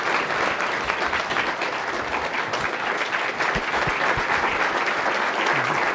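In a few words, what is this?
applause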